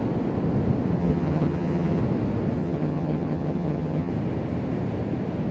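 Strong gusty wind, about 30–45 mph with higher gusts, rushing through bare trees in a steady deep rush with small swells, like a constant freight train.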